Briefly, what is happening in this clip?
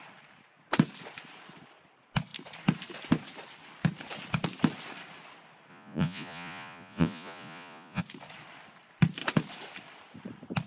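Gunfire on an outdoor shooting range.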